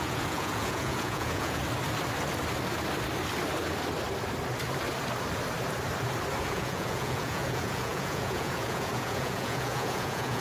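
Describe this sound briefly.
Rushing water of a nearby stream and waterfall, a steady, even rush without breaks.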